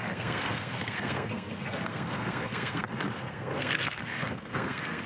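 Wind buffeting the microphone: a loud, uneven rumbling rush, with a few faint ticks in the second half.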